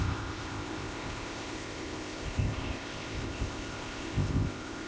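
Steady hum of greenhouse ventilation fans running, with a faint high whine and an uneven low rumble underneath.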